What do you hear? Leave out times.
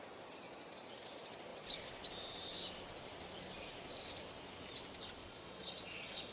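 Several wild birds calling and singing over a quiet outdoor background.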